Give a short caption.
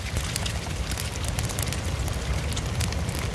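Wood campfire crackling, with frequent sharp pops over a steady low rumble.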